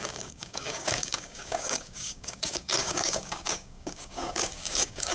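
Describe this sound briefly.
Cardboard packaging scraping and rustling as a rubber-cornered diagnostic interface is lifted out of its box and handled, with irregular knocks and rubs against the cardboard.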